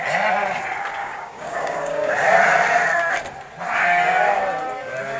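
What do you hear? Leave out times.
Penned sheep bleating, one long wavering bleat after another with hardly a break.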